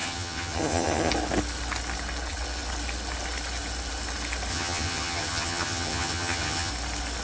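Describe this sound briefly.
Pot of turnip greens boiling on a stovetop: steady bubbling over a constant low hum.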